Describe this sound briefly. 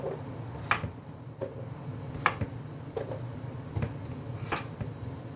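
Kitchen knife cutting carrots on a wooden cutting board: irregular sharp knocks of the blade striking the board.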